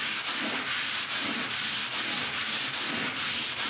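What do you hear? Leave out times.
400-grit wet sandpaper, backed by a Scotch-Brite pad, rubbed by hand over a wet, freshly painted steel truck fender.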